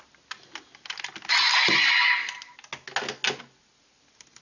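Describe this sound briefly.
Plastic clicks and rattles from a toy transformation belt with a rider Core ID being swapped.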